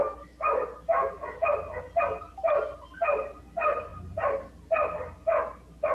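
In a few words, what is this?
dog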